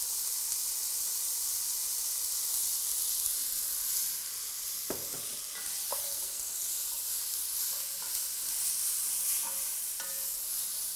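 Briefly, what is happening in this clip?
Chopped onion sizzling in olive oil over medium heat as it is stirred with a wooden spatula in a heavy enamelled pot.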